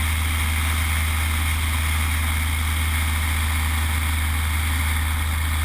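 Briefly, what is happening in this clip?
Yak-52's nine-cylinder M-14P radial engine and propeller running steadily in flight, heard from inside the cockpit as a loud, constant low drone.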